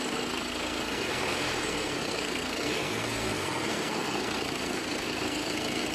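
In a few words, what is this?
car engine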